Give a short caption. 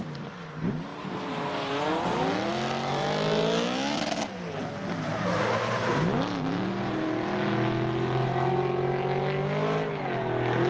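Supercharged BMW M3 E92's V8 at full drift, revs repeatedly rising and falling as the car passes through the corners, with tyre squeal in places.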